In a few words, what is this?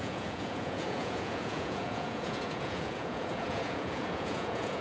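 freight train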